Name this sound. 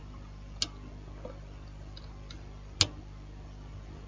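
phone connector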